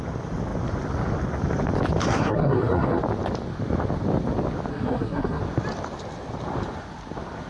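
Wind buffeting the microphone: a low, rumbling noise that swells to its loudest one and a half to two and a half seconds in, with a few faint clicks.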